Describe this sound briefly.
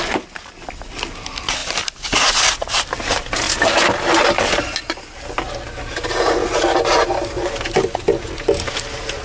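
Handling noise as a new plastic sump pump with its riser is set down into the sump pit: irregular scraping, rustling and small knocks.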